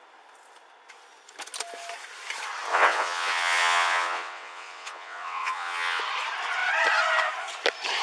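Rushing, rustling noise on a police body-camera microphone as its wearer moves fast, broken by a few clicks and knocks. A thump about two and a half seconds in starts the loudest stretch, and the noise eases and swells again toward the end.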